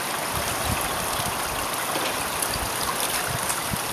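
Shallow creek water trickling steadily, with a few faint low thumps.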